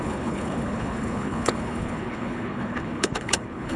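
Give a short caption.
Steady outdoor background noise with no engine running.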